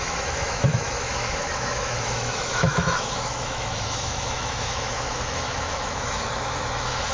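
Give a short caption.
Handheld propane torch burning with a steady hiss and rumble, its flame held against a wooden board to char the surface.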